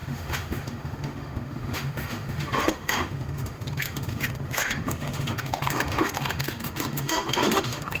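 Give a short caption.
Metal spoon beating raw eggs in a ceramic bowl: quick, irregular clinks and taps of the spoon against the bowl.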